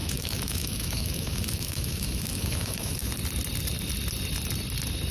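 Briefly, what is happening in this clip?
Bonfire of logs and dry brush branches burning, crackling with frequent sharp pops over a steady low rumble.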